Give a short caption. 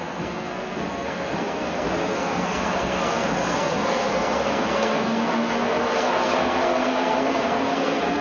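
JR 103-series electric train pulling out and gathering speed past the platform.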